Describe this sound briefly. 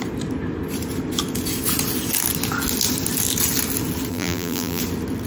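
Papery outer skin being peeled off a white onion with a knife and fingers.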